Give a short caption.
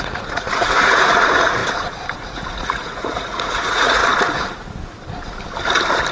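Small waves washing in among shoreline rocks.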